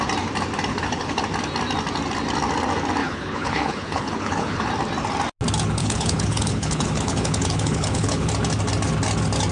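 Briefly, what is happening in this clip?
Drag-race car engines at the starting line.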